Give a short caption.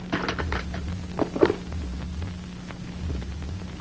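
Near-quiet pause on an old television film soundtrack: a steady low electrical hum.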